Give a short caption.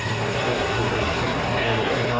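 A steady low hum with thin, high, squealing tones held over it, and indistinct voices in the background.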